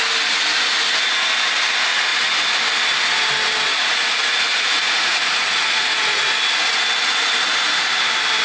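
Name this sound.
power tool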